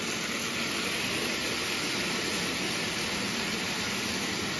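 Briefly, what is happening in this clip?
Lionel O gauge toy trains running on three-rail tubular steel track.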